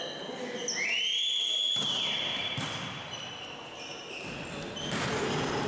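A referee's whistle gives one long high blast about a second in. Crowd noise and applause swell up about five seconds in, with a few ball or footfall thumps in between.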